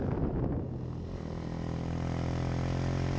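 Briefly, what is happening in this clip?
Yamaha YS 125 single-cylinder four-stroke motorcycle with a LeoVince exhaust, riding under throttle over a rush of wind noise.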